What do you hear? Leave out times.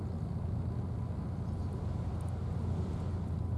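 A steady low rumble of outdoor background noise with no breaks, with a few faint ticks above it.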